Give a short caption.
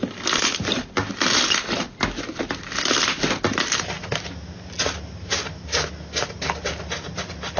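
Slime being stretched, squeezed and pressed by hand, giving a dense, irregular run of crackles and clicks.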